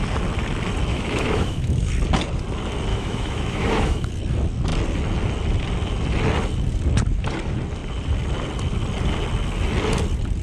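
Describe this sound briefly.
Mountain bike rolling fast over dirt, with wind rushing loudly over the microphone the whole time. A few short clacks and thuds come from the bike as it takes small jumps and lands.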